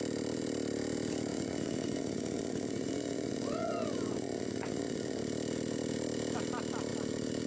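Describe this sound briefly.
Two-stroke gasoline chainsaw running continuously.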